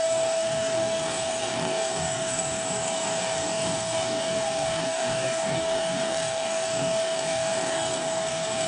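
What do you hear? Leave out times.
Portable carpet cleaner's suction motor running steadily with a constant high whine, sucking up water through its hose and hand tool.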